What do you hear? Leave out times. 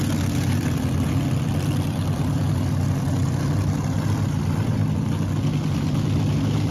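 Supercharged V8 engine of a front-engine dragster idling steadily.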